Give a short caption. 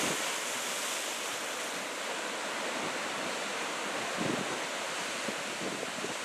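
Heavy surf from a typhoon swell breaking offshore: a steady, even rush of wave noise, with wind buffeting the microphone in a few short low thumps.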